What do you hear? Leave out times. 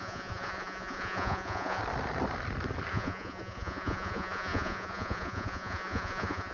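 Wind buffeting the microphone of a moving motorcycle, a steady rushing noise mixed with the bike's engine and road noise.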